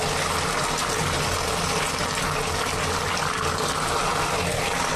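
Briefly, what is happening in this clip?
Carrot halwa bubbling in a steel pan on high flame as its water boils off, with a few short clicks of a metal spoon against the pan as it is stirred.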